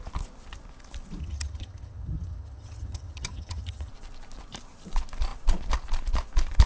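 Gloved hands handling a HyperX Cloud II gaming headset: rubbing against the plastic ear cups and leatherette cushions, with a string of small clicks and taps that grow louder and closer together after about three seconds, the sharpest click near the end as a cable plug is brought to the ear-cup socket.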